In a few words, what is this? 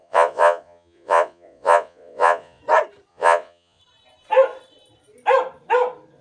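dog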